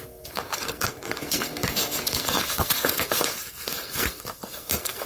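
Paper money and a binder cash envelope rustling and crinkling as dollar bills are handled and tucked into the envelope: a run of soft, irregular crackles.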